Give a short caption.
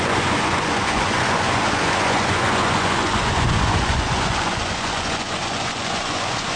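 Steady splashing hiss of water pouring from a garden fountain's spout into its pond basin.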